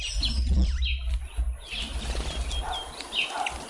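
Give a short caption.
Small feeder birds chirping and twittering in short scattered calls, with wing flutters as birds come and go, over a steady low rumble.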